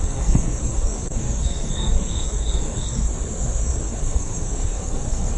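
Night crickets chirring in a steady high-pitched drone, with a run of five short chirps about one and a half seconds in.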